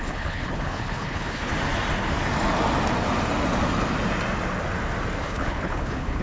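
Steady engine and road rumble heard from inside a slowly moving car. Another car's tyre and engine noise swells as it passes, loudest two and a half to three and a half seconds in, then fades.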